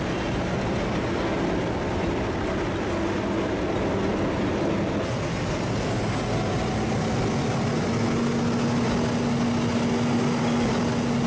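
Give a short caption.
Heavy cane-handling machinery and trucks running steadily in a sugar mill's cane yard.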